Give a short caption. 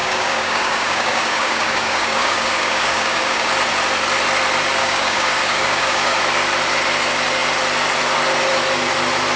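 2004 Suzuki GSX-R600's inline-four engine idling steadily just after being started.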